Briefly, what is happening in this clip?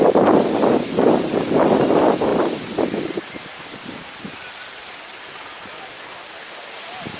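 Wind gusting across the camera microphone.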